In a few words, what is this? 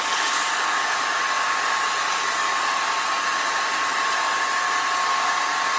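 turntable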